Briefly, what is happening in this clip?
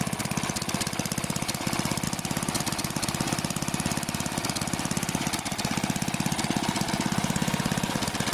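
Freshly rebuilt Tecumseh HM100 single-cylinder four-stroke engine running on its first test run, with a fast, steady firing beat.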